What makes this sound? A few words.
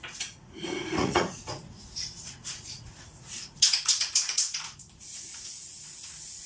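spray can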